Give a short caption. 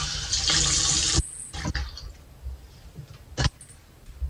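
Bathroom sink faucet running into the basin while a hand rinses and swishes the water around the bowl.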